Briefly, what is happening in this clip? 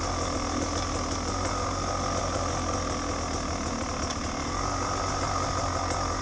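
Onboard sound of an enduro motorcycle engine running steadily as the bike rides along.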